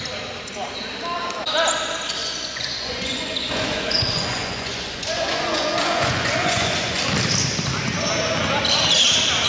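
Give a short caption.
Indoor basketball play: a basketball bouncing on a hardwood gym floor, with sneakers squeaking briefly and players' voices, all echoing in a large gym.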